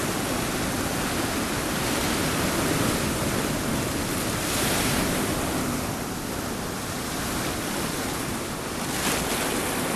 Sound of waves as the tide comes in.